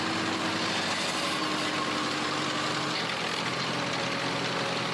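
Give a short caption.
A few sharp knocks.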